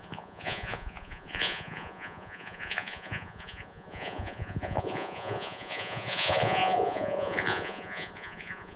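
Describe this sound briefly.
Cat eating dry kibble from a glass bowl: irregular sharp crunches and clicks as it bites and chews the pellets.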